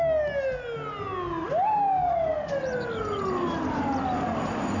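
Fire truck siren winding down in pitch, then rising quickly about two seconds in and winding slowly down again.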